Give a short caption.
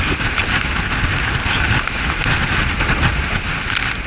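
Water and wind rushing past a trimaran sailing at speed.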